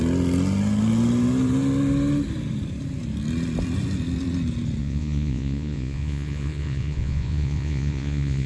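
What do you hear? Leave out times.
Off-road vehicle engines running and revving, their pitch rising and falling over and over as dune vehicles climb a sand hill.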